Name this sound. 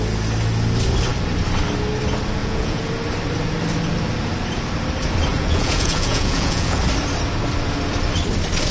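bus engine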